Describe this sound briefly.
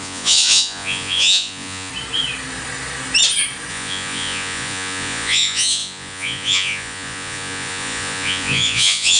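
Galahs (rose-breasted cockatoos) calling: bursts of harsh screeches mixed with a run of short, arching whistled notes, repeated in groups.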